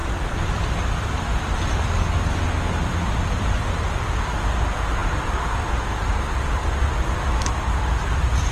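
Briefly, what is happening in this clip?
Steady outdoor background noise: a low rumble under an even hiss.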